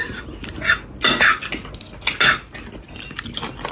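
Cutlery clinking against plates as people eat, a handful of separate sharp clinks about a second apart.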